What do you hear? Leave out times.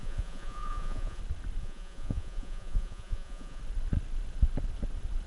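Wind buffeting the camera microphone: an uneven low rumble with scattered gusty thumps.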